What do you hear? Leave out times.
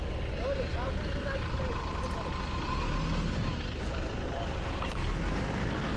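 A pickup truck's engine running steadily while the vehicle sits stuck in soft sand, with men's voices calling in the background.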